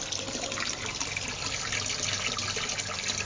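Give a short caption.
Running pond water trickling and splashing steadily, with no pause.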